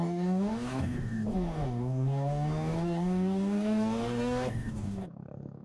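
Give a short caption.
Tuned Mazda RX7 FD's single-turbo rotary engine at full throttle through a quarter-mile run, its pitch climbing through each gear and dropping back at each upshift.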